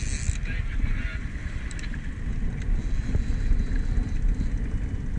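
Boat running at trolling speed: wind rumbling on the microphone over the wash of the wake and a Honda 150 outboard motor running steadily, with a brief hiss at the very start.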